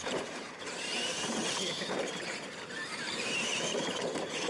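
Radio-controlled monster trucks racing over ramps: a high motor and gear whine rising and falling with the throttle, with a few sharp thumps as the trucks land, the loudest near the end.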